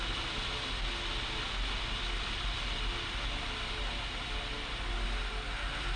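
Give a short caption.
KTM 450 EXC's single-cylinder four-stroke engine running as the bike rides, under steady wind noise rushing over the camera microphone.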